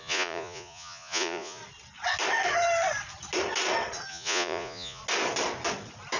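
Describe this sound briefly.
A hammer striking a galvanized iron sheet along its edge, single blows and quick runs of taps on the thin metal. Chickens cluck and a rooster crows over the hammering.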